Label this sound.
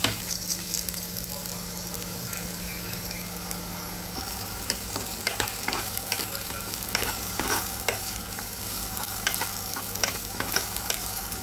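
frying food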